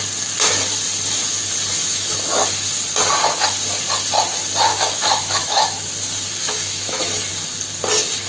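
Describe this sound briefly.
Okra sabzi sizzling in a kadhai while a metal spoon stirs in chopped coriander, scraping and knocking against the pan.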